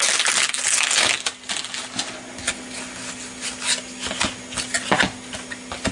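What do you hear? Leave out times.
Trading-card pack wrappers crinkling and tearing open, in three longer stretches of rustling. Between them, cards click and slide against each other as they are handled.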